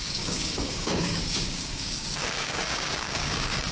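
A metal door bolt being worked, with a sharp clack about a second in, over steady rain. About two and a half seconds in, the rain turns fuller and louder: heavy rain falling on a wet concrete path.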